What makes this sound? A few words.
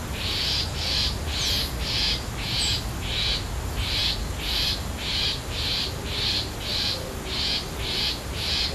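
birds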